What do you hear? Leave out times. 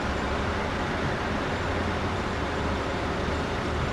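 Steady rushing noise of road vehicles with engines idling, with a low rumble underneath and a faint steady tone.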